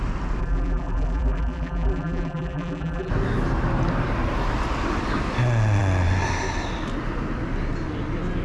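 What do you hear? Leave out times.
Night-time city traffic at an intersection: a steady hum of cars.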